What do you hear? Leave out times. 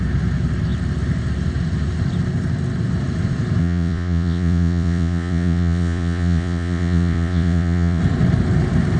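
Kubota DC93 combine harvester's diesel engine and threshing machinery running steadily under load as it cuts rice.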